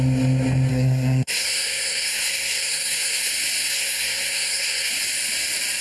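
A steady low hum for about a second and a half, then a sudden cut to the standing steam locomotive 35028 Clan Line, a rebuilt Southern Railway Merchant Navy class 4-6-2, hissing steam in a steady, even hiss.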